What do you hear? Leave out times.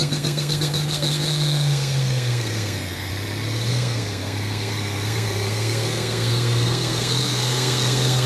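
Allis-Chalmers D21 diesel tractor pulling a weight-transfer sled at full throttle.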